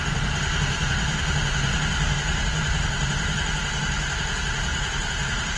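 Starter cranking a 6.0L Ford Power Stroke V8 diesel steadily without it firing: a crank-no-start with almost no high-pressure oil (injection control pressure) to run the injectors, blamed on a bad high-pressure oil pump.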